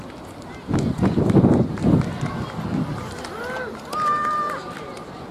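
A loud low rumble on the microphone for about two seconds, then voices calling out on the pitch, including one long high-pitched call.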